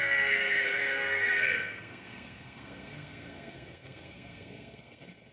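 A water buffalo mooing: one call of about two seconds at a steady pitch that cuts off, with another call starting at the very end.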